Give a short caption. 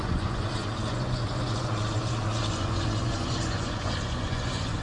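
Boat motor running with a steady, unchanging low hum.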